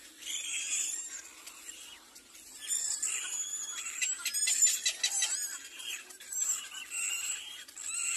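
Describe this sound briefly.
Little black cormorant chicks begging at the nest with repeated high calls.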